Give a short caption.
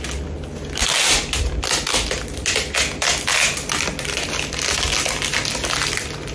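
Crinkling and rustling in irregular bursts as artificial rose stems are bundled and taped together into a bouquet.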